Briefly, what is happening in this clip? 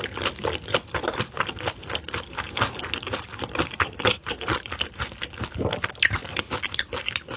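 Close-miked crunching and chewing of deep-fried, battered soft-shell crab, the crisp batter and soft shell crackling irregularly throughout.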